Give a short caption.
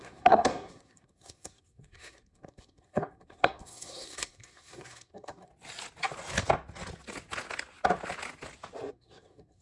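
Painter's tape and masking paper being peeled off a painted panel frame: tearing and paper crinkling in irregular bursts, with quiet gaps between pulls.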